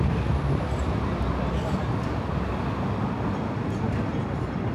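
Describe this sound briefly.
Hong Kong double-decker electric tram running along the street, heard from on board, with street traffic around it.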